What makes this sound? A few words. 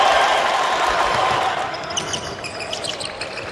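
basketball game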